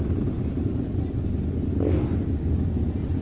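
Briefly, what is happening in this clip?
Small battery-powered toy RC rock-crawler truck driving slowly over a dirt path: its electric drive motors and plastic gears give a steady low rumble.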